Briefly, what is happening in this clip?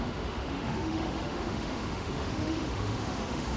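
Steady low mechanical rumble of a moving escalator, heard while riding it up, with no distinct knocks or changes.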